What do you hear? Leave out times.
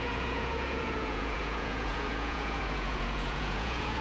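Diesel engine of an LKT 81 Turbo forestry skidder running loud and steady under load as it drags oak logs.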